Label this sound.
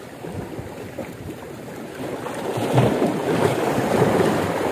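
waves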